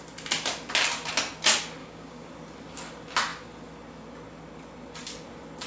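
Adhesive vinyl wrap film crackling and rustling as it is pulled tight and worked over a refrigerator door edge with a plastic squeegee. A cluster of short crackles comes about half a second in, then a few single ones later.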